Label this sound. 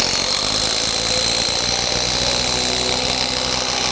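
impact driver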